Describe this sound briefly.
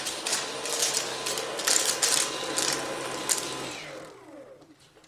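Dyson V11 cordless stick vacuum with its High Torque cleaner head running on the medium setting over a hardwood floor.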